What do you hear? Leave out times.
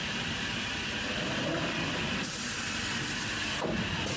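Stromab CT-600 cross-cut saw line running: boards clatter and knock along the conveyors and through the saw, with short bursts of compressed-air hiss and a steady thin whine over a machine hum.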